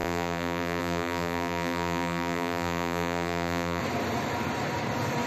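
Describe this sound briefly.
Dual-head fabric laser cutting machine running as its two heads cut printed fabric: a steady, even machine noise with a faint constant whine.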